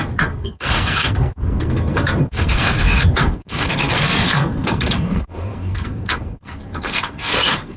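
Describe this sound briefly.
Galvanized steel drywall studs and tracks clanking and scraping as they are handled and fitted into a cabinet frame, with short bursts of a cordless drill driving screws into the metal. Many short, sudden sounds in quick succession, broken off by abrupt gaps.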